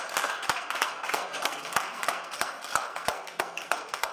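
Congregation clapping and cheering: many loud, irregular sharp claps over a dense wash of applause and voices, easing slightly near the end.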